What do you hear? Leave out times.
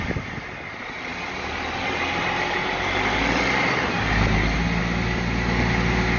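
Caterpillar C12 inline-six turbo diesel engine of a Sterling L9500 truck running steadily.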